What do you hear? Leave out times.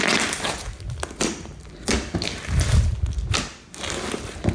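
Large batch of red glitter slime studded with small beads being squeezed, pressed and folded by hand: runs of sticky crackling and popping clicks, with brief pauses between handfuls.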